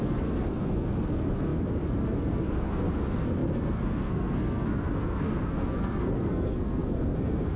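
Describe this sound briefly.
Car driving at a steady speed: a continuous low rumble of tyres on the road and the engine, with some wind noise.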